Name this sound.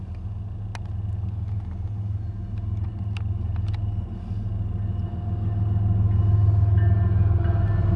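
freight train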